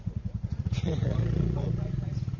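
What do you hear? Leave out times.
A motorcycle engine with a fast, even beat, passing close by.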